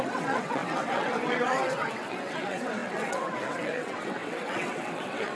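Crowd chatter: many people talking over one another at once, no single voice clear.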